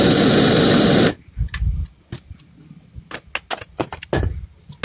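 Gas brazing torch flame giving a steady hiss as it heats the charging-pipe joint on a refrigerator compressor, then cutting off abruptly a little under one and a half seconds in. A few faint clicks and taps follow.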